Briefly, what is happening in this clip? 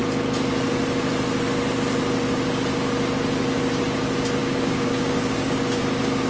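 Steady low room hum at two constant pitches, with a few faint scattered clicks.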